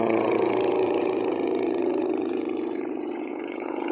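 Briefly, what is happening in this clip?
Homebuilt Hummel Ultracruiser's engine and propeller droning through a low fly-by.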